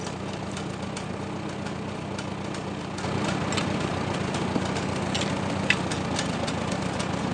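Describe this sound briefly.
Small farm tractor engine running at raised revs.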